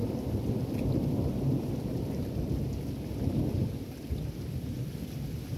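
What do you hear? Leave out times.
Rain in a thunderstorm.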